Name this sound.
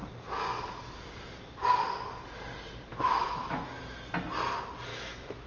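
breathing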